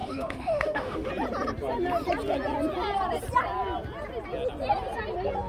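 Several people talking and calling out at once, overlapping and unintelligible: spectators and players' voices around a football pitch.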